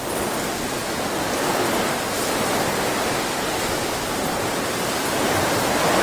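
Heavy storm rain pouring down with wind, a steady loud rush that swells slightly about five and a half seconds in.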